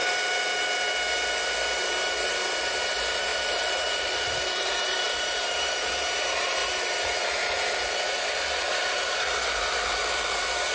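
Husqvarna battery chainsaw on a BLi300 battery starting up and cutting through a log. The electric motor and chain give a steady whine at full, even power, then wind down with a falling whine near the end as the cut finishes.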